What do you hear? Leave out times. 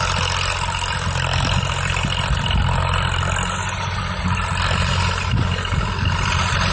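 Massey Ferguson 241 DI tractor's three-cylinder diesel engine running steadily under load, pulling a disc harrow.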